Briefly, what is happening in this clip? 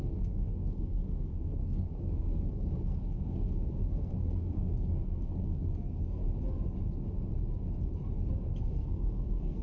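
Steady low rumble inside the cabin of an Airbus A330-300 as it rolls slowly along the runway after landing.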